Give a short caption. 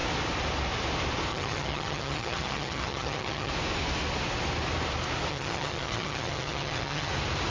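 Cessna 172's engine and propeller running steadily under a loud rush of airflow, heard inside the cockpit, with no change in level.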